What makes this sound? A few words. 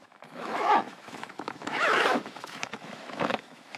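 zipper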